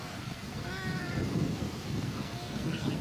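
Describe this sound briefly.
Wind buffeting the camcorder microphone: a steady low rumble. A few faint, high, wavering calls sound over it.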